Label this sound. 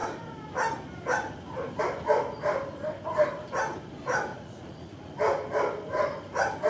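dog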